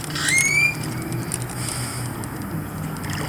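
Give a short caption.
Low steady hum of a boat motor.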